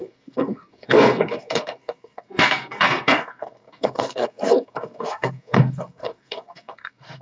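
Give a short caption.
Cardboard trading-card boxes being handled: an irregular run of knocks, taps and rustling scrapes as a box is slid out and an inner pack box lifted out.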